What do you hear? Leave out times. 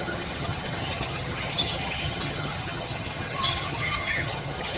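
A rooster crowing a few times in the background.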